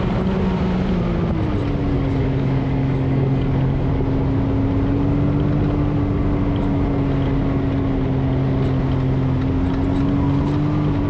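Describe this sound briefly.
Can-Am Maverick X3 side-by-side's three-cylinder engine running at a steady drone while cruising.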